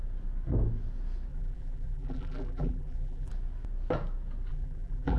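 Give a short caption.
Painting supplies set down one by one on a glass tabletop: a ceramic brush cup and paint tubes knocking and clicking against the glass, about a dozen separate taps at irregular intervals.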